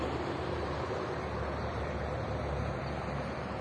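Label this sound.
engine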